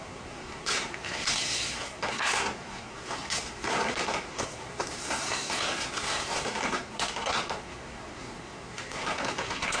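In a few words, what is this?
LaserDisc player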